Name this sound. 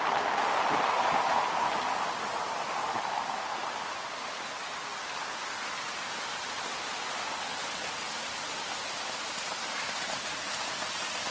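fountain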